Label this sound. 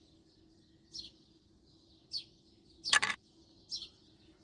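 engine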